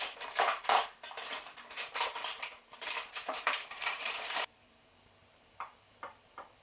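Metal cutlery clattering and jangling in a plastic drawer tray as a hand rummages through it, stopping abruptly a little past halfway. A few faint taps follow.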